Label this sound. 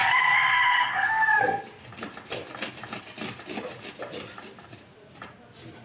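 rooster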